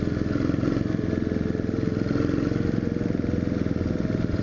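Yamaha XT 250's single-cylinder four-stroke engine running steadily under way at cruising speed, heard from on board the bike. The engine is freshly rebuilt and being ridden gently to break it in.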